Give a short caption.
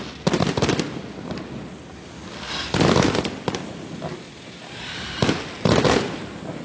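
Fireworks display.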